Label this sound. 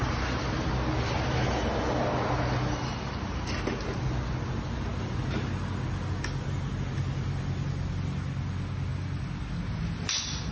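golf club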